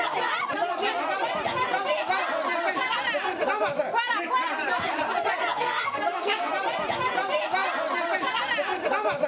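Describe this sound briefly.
A crowd of many people yelling and shouting over one another during a scuffle, a dense, unbroken mass of voices.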